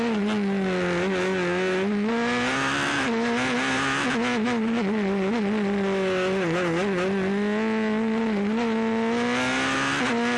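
Honda 2-litre four-cylinder engine of a Norma M20 evo CN sports prototype running hard up a hillclimb, recorded on board. Its pitch sinks and wavers through the bends, climbs steadily, then drops suddenly near the end as the car shifts up.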